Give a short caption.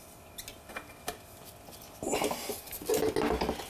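Loose metal hardware and tools clinking, clattering and knocking in several bunches during motorcycle rear-wheel reassembly, with a couple of short bright metallic rings.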